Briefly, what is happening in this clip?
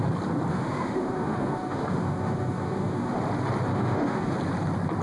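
Steady wind noise on the microphone over the sound of a boat and the sea washing against its side.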